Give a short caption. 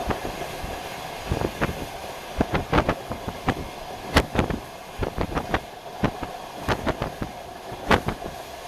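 DR1AMv diesel multiple unit running along the line: its wheels clatter over rail joints and points in a quick, irregular run of clicks over a steady drone.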